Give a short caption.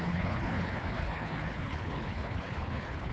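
Ferrari 488 Pista's twin-turbo V8 idling steadily: a low, even rumble with street noise around it.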